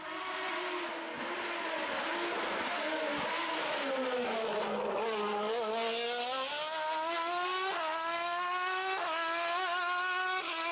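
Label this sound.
race car engine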